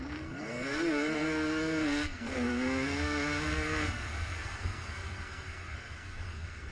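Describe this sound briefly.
Off-road vehicle engines revving, the pitch climbing and dropping repeatedly as they labour, over a steady low rumble.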